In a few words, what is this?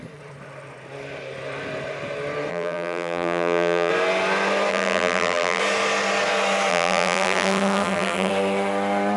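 car engine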